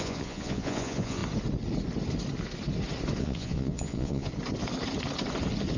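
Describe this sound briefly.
Wind rushing over an action-camera microphone, mixed with the rumble and rattle of a mountain bike rolling down a dirt trail.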